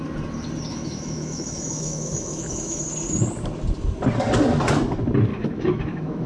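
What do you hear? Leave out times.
Mountain coaster sled rolling along its steel rail track.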